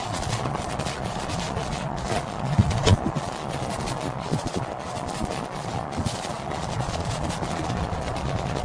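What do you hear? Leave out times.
Repeated rubbing and scrubbing strokes as a rubber car floor mat is washed by hand with soapy water.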